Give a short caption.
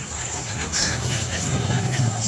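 Leafy bean vines rustling and crackling as they are pulled up by hand and piled, over a steady low rumble.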